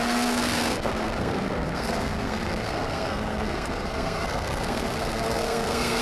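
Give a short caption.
Motorcycle engine running hard, heard onboard under heavy wind rush on the microphone.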